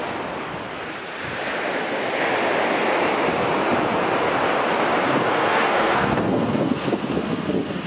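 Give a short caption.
Small surf breaking and washing up a sandy beach.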